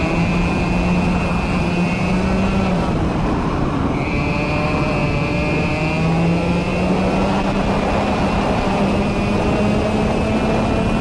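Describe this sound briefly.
Vortex ROK two-stroke kart engine at race pace, its revs climbing steadily along each straight and dropping sharply into the corners, several times over.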